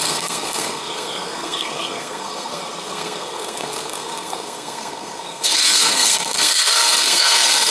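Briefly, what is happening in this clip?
Marinated chicken drumsticks and red pepper sizzling on the hot grate of a Florabest charcoal table grill.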